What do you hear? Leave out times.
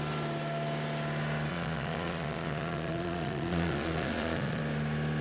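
John Deere skid steer's diesel engine running and revving as it works, scooping cob corn from the crib and carrying it up to the wagon.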